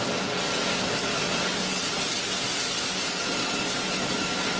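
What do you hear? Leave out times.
Combined corn (maize) flour milling machine running: a loud, steady rushing machine noise with a constant underlying hum.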